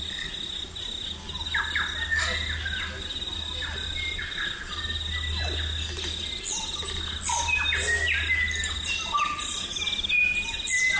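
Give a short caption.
Birds calling.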